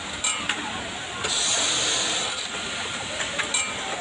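Compressed-air hiss from a pneumatic bartack sewing machine: a loud burst begins about one and a half seconds in and lasts about a second, over steady factory-floor noise. A few sharp clicks come near the start and again near the end.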